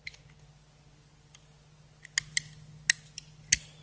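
A few faint, sharp clicks from a plastic Rainbow Loom and its hook being handled as rubber bands are worked on the pegs, most of them in the second half.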